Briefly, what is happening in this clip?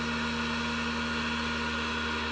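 Handheld electric car polisher running steadily as it buffs all-in-one polish into a car's paint.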